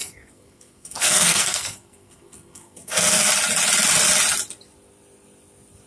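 Industrial sewing machine stitching in three short spurts, the last about a second and a half long, with quiet pauses between.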